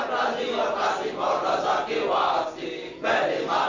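A group of men chanting together in unison, repeating a short phrase of zikr over and over in a steady rhythm, with a brief pause about three seconds in.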